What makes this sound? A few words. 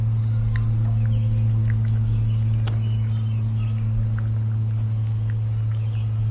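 animal chirp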